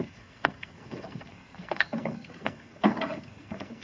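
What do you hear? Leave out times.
Irregular knocks and clunks of gear being moved about aboard a small rowing boat on a lake.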